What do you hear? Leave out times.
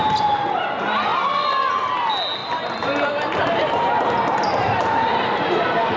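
Busy noise of a large hall with several volleyball matches under way: many overlapping voices and shouts from players and spectators, with thuds of volleyballs being hit and bouncing, and short high whistle-like tones now and then.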